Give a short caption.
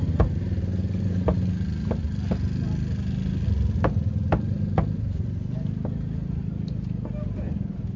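A large knife chopping yellowfin tuna on a wooden chopping block.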